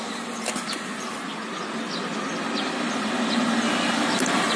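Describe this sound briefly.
A motor vehicle passing.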